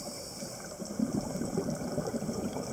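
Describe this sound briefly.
Scuba diver breathing through a regulator, heard underwater.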